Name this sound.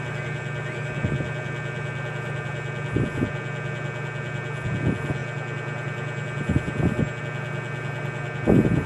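hum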